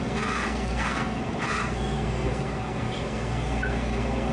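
Steady low mechanical hum with a faint constant tone from a juice-dispensing machine, its pump or motor running. A few soft hissing sounds come in the first two seconds.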